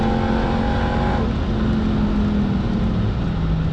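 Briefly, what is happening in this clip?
Mercedes CLK55 AMG's 5.4-litre V8 heard from inside the cabin, pulling hard at full throttle from a roll.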